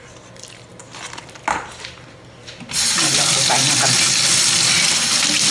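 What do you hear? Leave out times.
Kitchen faucet running into a stainless steel sink while hands are washed under the stream.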